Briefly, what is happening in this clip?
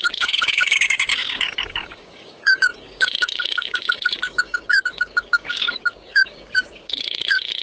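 A crake calling.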